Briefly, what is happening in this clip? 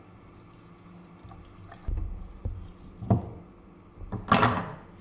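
Orange halves being juiced with a fork and by hand over a glass jug.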